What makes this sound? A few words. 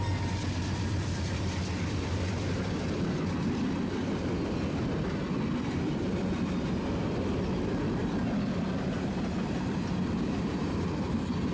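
freight train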